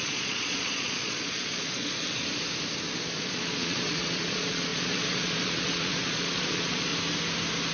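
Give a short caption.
Gypsum belt filter conveyor running in a plant: a loud, steady machinery hiss with a low hum underneath.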